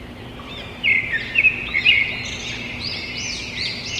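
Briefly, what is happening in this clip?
Birds singing and chirping: quick high notes and trills throughout.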